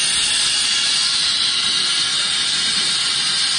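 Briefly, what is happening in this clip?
Steady high air hiss from an automatic-loading CNC router line.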